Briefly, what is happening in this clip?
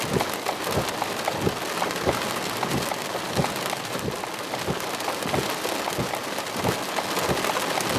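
Heavy rain hitting the car, heard from inside it: a dense, steady patter of drops striking the roof and windshield.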